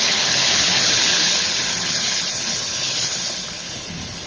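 Loud sizzling hiss of a buttermilk and gram-flour batter poured into very hot oil tempered with cumin and mustard seeds, dying down over the last second or so.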